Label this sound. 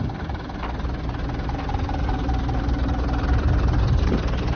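diesel engine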